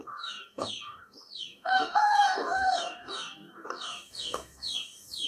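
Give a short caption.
Chickens calling.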